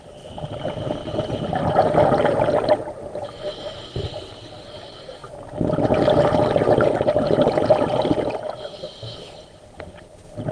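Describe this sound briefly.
Scuba diver breathing through a regulator underwater: a short hiss on each inhale.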